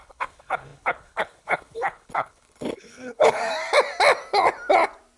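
A man laughing: a run of short ha-ha bursts, about three a second, then louder, heavier laughter starting about two and a half seconds in.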